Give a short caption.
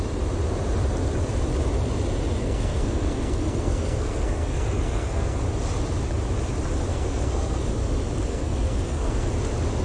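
Sea surf breaking and washing over a rocky shoreline, with wind buffeting the microphone: a loud, steady rush that is heaviest in the low rumble.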